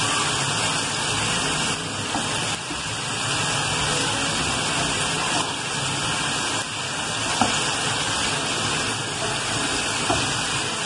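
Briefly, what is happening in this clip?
Grated onions sizzling steadily in hot oil in a frying pan, stirred with a wooden spatula, with a few faint taps of the spatula.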